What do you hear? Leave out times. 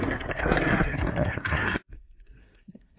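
Water sloshing, gurgling and bubbling around an underwater camera as a freediver moves through the sea.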